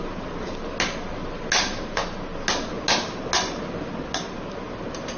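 A metal spatula taps on a nonstick frying pan while mashing cooked cauliflower stuffing. It makes about seven sharp clicks at uneven spacing, with a few fainter ones near the end.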